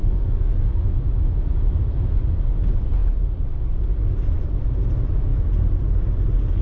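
Steady low rumble of a car driving through an expressway tunnel: tyre and engine noise with no change in pace.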